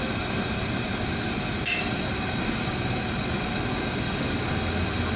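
A single sharp metallic clink of a utensil against a steel plate about one and a half seconds in, with a short ring, over a steady quiet background. A low hum comes up near the end.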